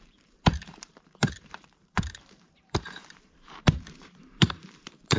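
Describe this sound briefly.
Water pouring and splashing for about the first two-thirds.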